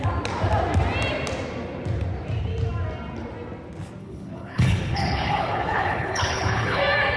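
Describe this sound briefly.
Gym sounds of a volleyball rally.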